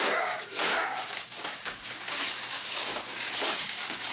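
Model railroad scenery mountain being broken apart by hand: repeated cracking, crunching and splintering as pieces are torn loose, with a short voice-like sound in the first second.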